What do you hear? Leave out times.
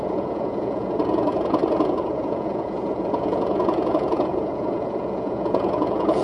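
Model diesel locomotive's DCC sound decoder playing through an EM2 speaker: the engine runs steadily.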